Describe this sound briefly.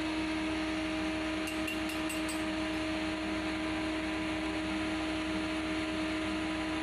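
Steady machinery hum with several held tones.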